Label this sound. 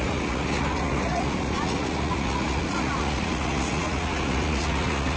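truck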